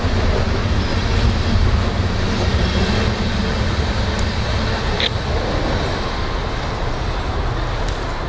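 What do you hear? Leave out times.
Freight cars of a passing train rolling by, a steady low rumble that slowly fades as the last cars pass and the train moves away.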